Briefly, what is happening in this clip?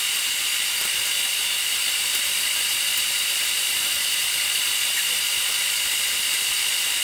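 Hand hammer striking hot 5160 leaf-spring steel on an anvil while a bowie knife blade is forged, over a steady hiss.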